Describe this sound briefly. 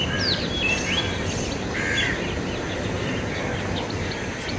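Outdoor ambience of steady low background noise, with birds calling on and off.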